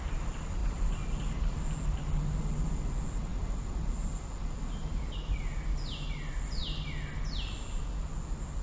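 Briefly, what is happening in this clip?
Outdoor meadow ambience.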